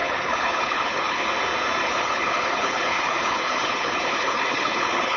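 Electric heat gun blowing hot air, shrinking heat-shrink tubing over a soldered wire splice: a steady rush of air with a faint motor whine.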